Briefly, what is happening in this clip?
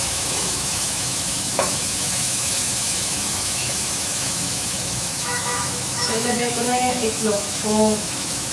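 Curry powder frying in oil in a wok on a gas stove, a steady sizzle, stirred with a wooden spatula that knocks against the pan a few times.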